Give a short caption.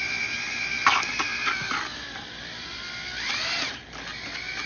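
Corded drill with a paddle mixer running at low speed in a plastic bucket of thinset mortar: a steady motor whine.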